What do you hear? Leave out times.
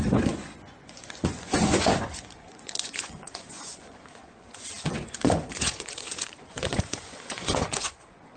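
Plastic wrapping and packing material around a boxed keyboard crinkling and rustling, with tearing, during unpacking.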